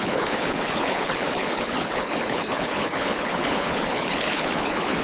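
Steady hiss of rain falling on the forest, with a bird calling a quick series of about nine short, high notes, roughly six a second, about one and a half seconds in.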